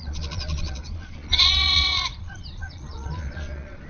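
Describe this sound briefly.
Sheep bleating across open fields.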